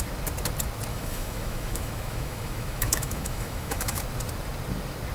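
Computer keyboard typing: a web address keyed in a few short runs of keystrokes, over a steady low hum.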